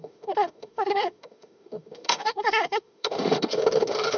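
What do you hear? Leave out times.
Four-way rasp (four-in-hand file) scraping the wooden axe handle held in the vise.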